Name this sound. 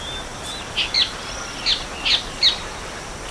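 birds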